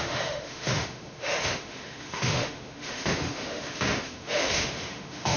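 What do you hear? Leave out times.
A person working out in a crab position.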